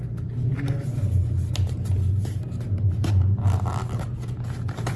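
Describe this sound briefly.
Cardboard earbud box being handled and opened by hand: scattered rubs, scrapes and light clicks of paper packaging, over a steady low hum.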